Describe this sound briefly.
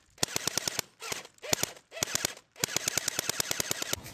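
Airsoft gun fired at close range in rapid bursts, each a fast string of sharp cracks.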